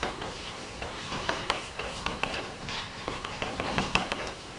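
Chalk writing on a blackboard: a quick, irregular run of sharp taps and short scratches as the characters are written stroke by stroke.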